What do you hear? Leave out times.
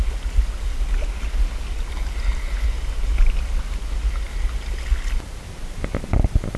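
Ocean Kayak Prowler Elite 4.5 sit-on-top kayak being paddled over light chop.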